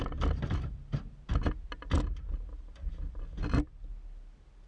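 Boots and knees knocking and scraping on the rusty metal bed of an old pickup truck, a close run of thumps and clatter for about four seconds that then dies down.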